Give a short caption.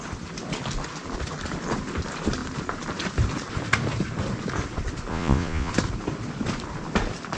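Hooves of the ridden mount and the cattle ahead walking down a steep, rocky dirt trail: an irregular run of clopping knocks on stone and earth.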